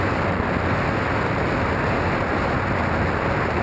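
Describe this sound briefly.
Loud, steady rush of airflow on the microphone of a camera carried by a radio-controlled plane in flight, mixed with the plane's motor and propeller.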